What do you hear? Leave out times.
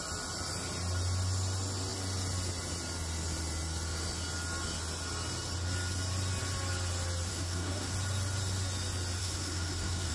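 Corded Milwaukee circular saw running steadily while cutting a long, continuous line through a sheet of plywood.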